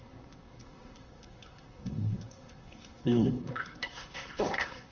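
Cutlery clicking and clinking against plates at a dinner table, with scattered light taps and a sharper clink near the end. A brief low hum about two seconds in and a short sound falling in pitch just after three seconds break the quiet.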